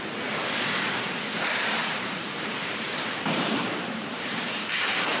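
Ice hockey play in an arena: a steady scrape and hiss of skates on the ice, broken by three sudden slams or thuds, about one and a half seconds in, about three and a half seconds in, and near the end, of the kind made by the puck or players hitting the boards.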